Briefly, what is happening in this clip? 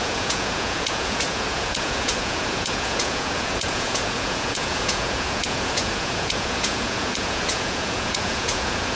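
Sperm whale echolocation clicks picked up on a deep-water hydrophone.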